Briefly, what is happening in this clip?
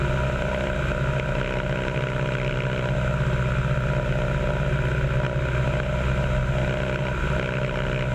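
A biplane's piston engine running steadily in cruising flight, a loud even drone mixed with the rush of airflow over the wing.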